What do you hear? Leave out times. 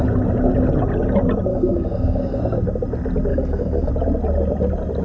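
Commercial diver's breathing heard underwater: rushing exhaust bubbles over a steady low rumble.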